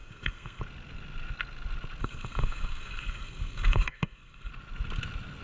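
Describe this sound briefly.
2020 Polygon Siskiu D7 full-suspension mountain bike running down a rocky dirt trail: the tyres rumble over dirt and rock while the bike rattles and knocks over the bumps, with a steady high buzz underneath.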